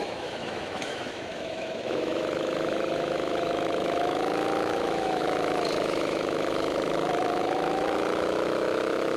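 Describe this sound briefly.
Go-kart engine at full throttle, heard from on board the kart. Its pitch climbs as the kart accelerates and falls back several times as the throttle is lifted.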